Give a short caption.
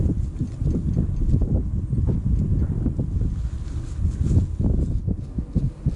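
Wind buffeting the microphone: a loud low rumble that swells and eases unevenly, with a few faint clicks of small metal winch parts being handled.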